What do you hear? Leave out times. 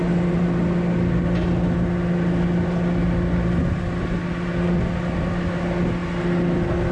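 Party fishing boat's engine running steadily, a low even hum under a haze of wind and water noise.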